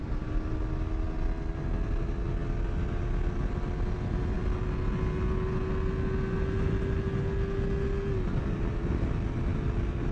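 Motorcycle engine running at a steady cruise, its note climbing slowly for several seconds and then dropping a little about eight seconds in, under a heavy rush of wind and road noise.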